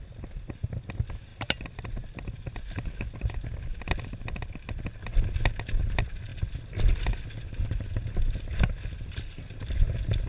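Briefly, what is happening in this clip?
Mountain bike rolling fast over a rough dirt singletrack: a steady low rumble from the tyres, with frequent sharp knocks and rattles as the bike hits roots, rocks and bumps.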